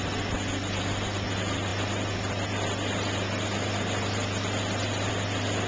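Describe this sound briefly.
Motorboat engine running steadily at speed, a constant low drone, with the rushing churn of the boat's wake, heard from aboard at the stern.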